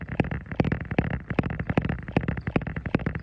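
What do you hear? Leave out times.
Jogging footfalls on a treadmill belt, a quick, even rhythm of impacts.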